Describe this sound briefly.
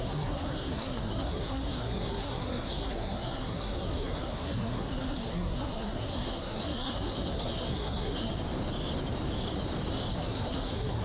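Insects chirping in a faint, steady, finely pulsing high trill over a low even background noise.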